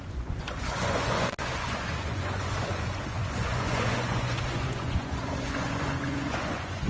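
Small waves breaking and washing up a concrete boat ramp, with wind buffeting the microphone in a low rumble. A brief louder thump near the end.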